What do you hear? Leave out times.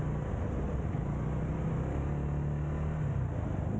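Motorcycle engine running as it is ridden through traffic, its pitch rising and falling again and again as the bike speeds up and slows down, over a steady rush of road noise, picked up by a handlebar-mounted camera.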